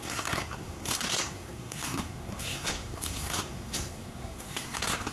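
Thin Bible pages being turned and leafed through by hand: a series of short papery rustles and flicks, several a second.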